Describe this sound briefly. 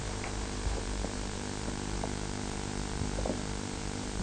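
Steady low electrical hum from the public-address system during a pause, with a few faint small ticks from the hall.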